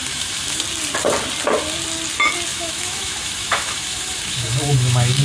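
Pieces of marinated Hemibagrus catfish (chả cá lăng) sizzling steadily in oil in a frying pan with dill and spring onions. About five sharp clicks of chopsticks on plates and bowls come over the sizzle.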